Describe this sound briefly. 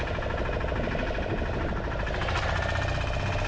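A fishing boat's engine running steadily under way, with wind and rushing water against the hull.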